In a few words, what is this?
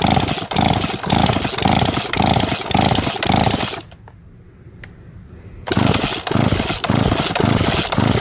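chainsaw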